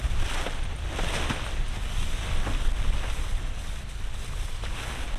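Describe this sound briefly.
Wind buffeting the microphone with a heavy, uneven low rumble, over rustling and flapping of nylon tent fabric as a pop-up docking tent is pulled open and spread, with a few sharp fabric snaps.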